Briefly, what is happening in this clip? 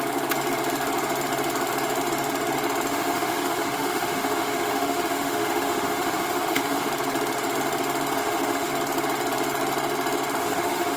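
Cine film projector running: a steady mechanical whirring that does not change.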